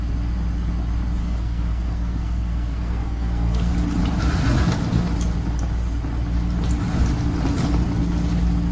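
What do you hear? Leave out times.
Dishwasher running with a steady motor hum.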